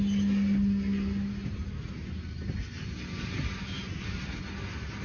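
Loaded coal hopper cars rolling past, steel wheels rumbling on the rails. A steady low hum runs under it and stops about a second in.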